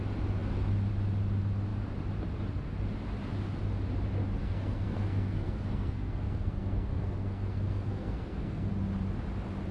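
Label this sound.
motor yacht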